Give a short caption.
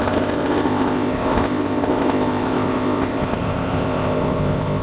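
Kawasaki KLR650's single-cylinder engine running under way.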